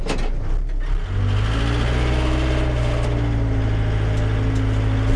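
Diesel engine of a loader tractor heard from inside its cab, running. A couple of knocks at the start, then about a second in the engine speeds up and holds a steady higher speed.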